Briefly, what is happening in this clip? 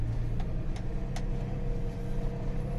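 Farm tractor engine running steadily while driving a crop sprayer across a field, with a steady whine above the engine note and scattered light clicks.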